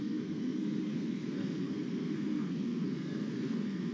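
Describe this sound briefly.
Steady low rumble of room noise in a large chamber, with no distinct events.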